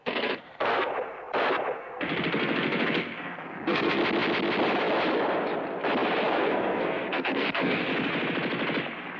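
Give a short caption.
Long bursts of automatic gunfire, broken by short pauses.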